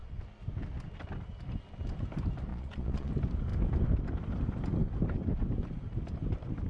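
Commencal downhill mountain bike rattling and clattering over a rocky dirt trail, with tyres crunching and sharp knocks as the bike hits rocks, and wind on the microphone. The clatter gets louder about two seconds in as the trail turns rougher.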